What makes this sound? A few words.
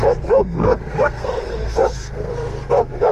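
dog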